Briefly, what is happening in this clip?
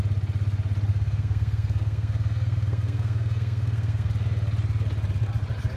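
Farm vehicle's engine running steadily at low speed, a deep, evenly pulsing hum.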